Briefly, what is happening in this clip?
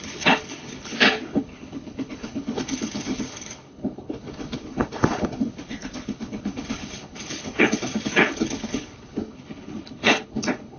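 Wet lip smacks and sucking clicks from a child licking sticky cotton candy off her fingers, a handful of short sharp smacks spaced through, with a faint hiss between them.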